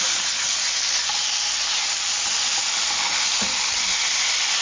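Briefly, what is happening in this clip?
Skewered pieces of salted shark meat (dombaegi) sizzling steadily in hot cooking oil in a non-stick frying pan. A couple of light knocks come as a spatula turns the skewers.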